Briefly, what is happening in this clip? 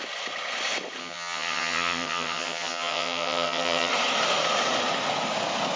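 Road train engine and tyre noise. A distant truck is heard through gusty wind on the microphone.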